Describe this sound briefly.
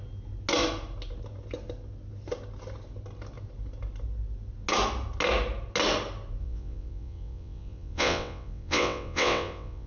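Toy mallets knocking the wooden pegs of a pound-a-peg bench toy.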